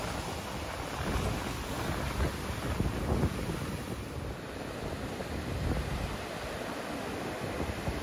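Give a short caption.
Ocean surf breaking and washing in on the shore, a steady rushing wash, with wind buffeting the microphone in low, gusty rumbles.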